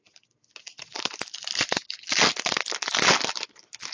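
Foil wrapper of a Topps Holiday baseball card pack crinkling as it is opened by hand. The crackle starts about a second in, is loudest in the middle and dies away near the end.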